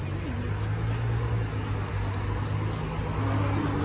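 Steady low rumble of a motor vehicle engine running, with faint voices in the background.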